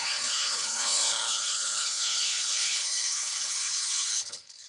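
Angle grinder with a cutoff wheel cutting through sheet steel: a loud, steady high-pitched whine and screech of the wheel under load. The cut stops about four and a half seconds in.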